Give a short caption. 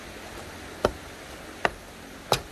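Stones being knocked into place in a dry-stone wall.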